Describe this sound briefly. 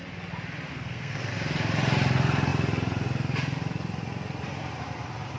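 A motor vehicle passing by.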